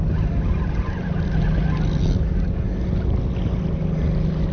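Wind rumbling on the microphone, with a steady low hum underneath.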